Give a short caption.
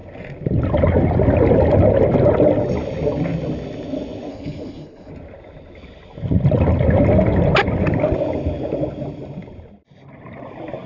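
Scuba breathing heard underwater.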